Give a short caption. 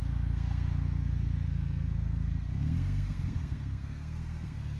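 Honda Fit's 1.5-litre inline-four through a Spoon N1 cat-back exhaust and Spoon B-pipe, idling.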